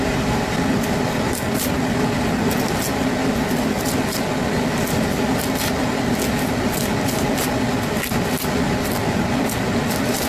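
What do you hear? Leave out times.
A tangerine peel being torn away by hand: an irregular run of small, crisp crackles and snaps, over a steady low hum.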